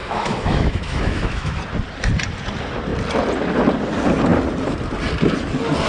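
Wind buffeting the microphone over water slapping and rushing along the hulls of a Prindle 18.2 sailing catamaran under way, with a couple of sharp clicks about halfway through.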